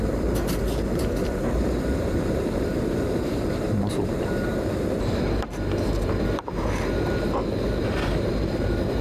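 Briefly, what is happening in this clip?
Steady low roar of a camping gas burner running under a mesh grill, broken by a few brief dropouts, with faint clicks of things being handled.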